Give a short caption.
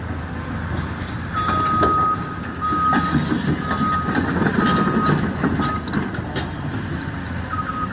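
Demolition excavator's diesel engine running steadily.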